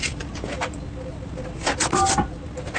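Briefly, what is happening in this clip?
Felt-tip marker scratching in short strokes on a cardboard template lying on sheet metal.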